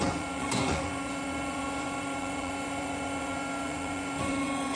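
Pull-test dyno bench running with a steady mechanical hum as it takes up load on a rope-rigged carbon spreader bar, with a couple of light knocks in the first second as the rigging settles and another near the end. The hum grows a little louder shortly before the end.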